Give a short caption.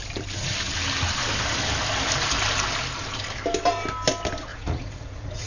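Tap water running into a metal bowl in a stainless-steel sink while a hand swishes and rubs shrimp in it to rinse off the starch.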